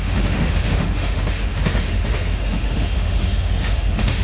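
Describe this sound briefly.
CSX freight train's diesel locomotive horn sounding for the crossing.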